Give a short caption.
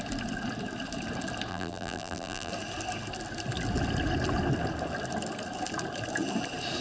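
Scuba diver breathing through a regulator underwater.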